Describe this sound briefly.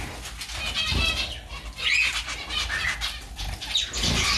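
Zebra finches calling and chattering almost without pause.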